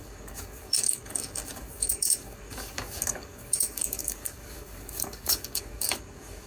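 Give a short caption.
Lego pieces being handled and snapped together: irregular small plastic clicks and rattles, a few at a time, with short quiet gaps between.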